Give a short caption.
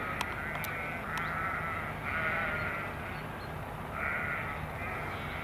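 A flock of sheep bleating continuously, many overlapping calls, over a steady low hum of farm vehicle engines.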